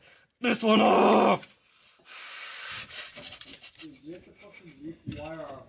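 A man grunting with strained effort about half a second in, then a breathy exhale and low, wavering mumbling while he works a stubborn plastic wiring-connector clip.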